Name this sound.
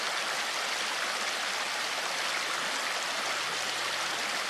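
river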